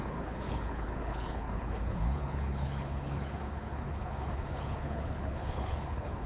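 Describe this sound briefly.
FPV freestyle quadcopter's brushless motors and propellers whining over a steady low rumble.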